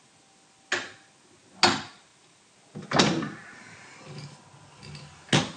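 Door with a GEZE TS 5000 SoftClose overhead door closer being worked: a few sharp clicks and knocks from the door hardware, spread over several seconds. The third, about three seconds in, is the loudest and rings briefly.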